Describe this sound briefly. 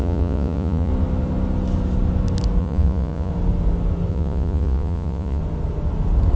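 BMW 535i (F10) turbocharged straight-six engine heard from inside the cabin, its pitch slowly falling as the car slows.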